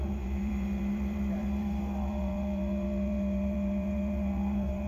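Skyfire SVM-2 CNC vertical mill milling an aluminium block under flood coolant: a steady cutting tone with several held pitches over the hiss of coolant spray and flying chips.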